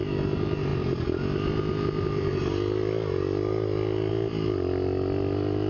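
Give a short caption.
Dual-sport motorcycle engine running at trail speed, its pitch rising and falling again and again as the throttle is opened and closed through gear changes.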